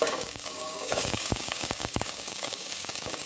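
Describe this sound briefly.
Pork rib pieces sizzling steadily as they sear in a little hot oil with minced onion in a stainless steel pot.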